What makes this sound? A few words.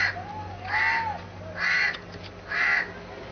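crow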